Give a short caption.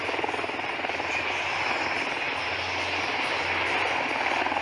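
Helicopter rotors and turboprop engines of an HC-130 tanker and two HH-60 Pave Hawk helicopters flying past together in refueling formation.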